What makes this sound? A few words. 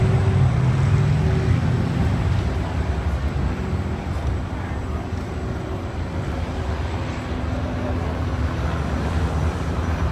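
engine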